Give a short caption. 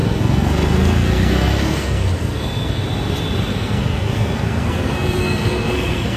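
Outdoor city street noise: a steady hum of road traffic.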